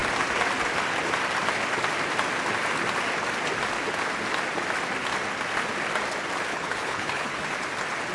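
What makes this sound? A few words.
applause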